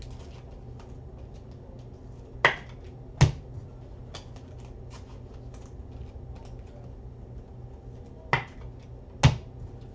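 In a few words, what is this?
card handling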